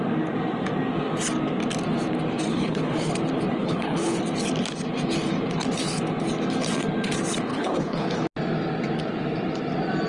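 Foil Pokémon booster pack wrapper crinkling and scraping as it is opened and the cards slid out, in short scratchy strokes with one louder rustle about eight seconds in, over a steady background hum.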